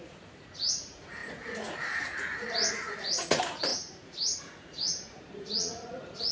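A small bird calling over and over, short high chirps that each drop steeply in pitch, about one a second. A single sharp knock comes about three and a half seconds in.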